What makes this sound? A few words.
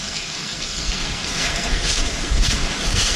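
rustling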